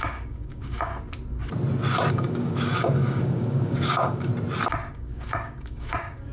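Chef's knife slicing yellow squash into rounds on a wooden cutting board: a sharp knock of the blade against the board about once a second, slightly uneven.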